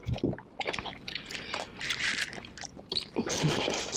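Wet chewing, biting and lip-smacking of chicken wings being gnawed off the bone with the mouth alone, face down in the plate: a run of short smacks and small crunches.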